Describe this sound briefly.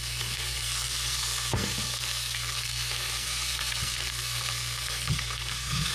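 Seasoned fish fillets searing in hot oil in a cast iron skillet, a steady sizzle with a low hum underneath.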